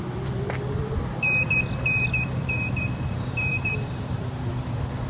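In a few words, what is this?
beep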